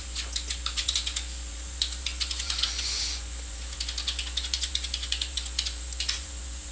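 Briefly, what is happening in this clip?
Typing on a computer keyboard.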